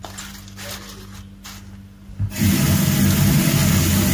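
A few light handling clicks, then about halfway through a kitchen tap is turned on and water runs steadily onto salad leaves in a plastic colander held over the sink.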